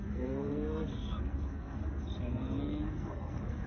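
Busy street ambience: a steady low rumble of road traffic, with brief snatches of passersby's voices about half a second in and again near three seconds.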